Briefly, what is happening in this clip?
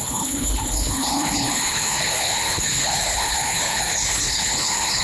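Crickets and other night insects trilling steadily in several high-pitched tones.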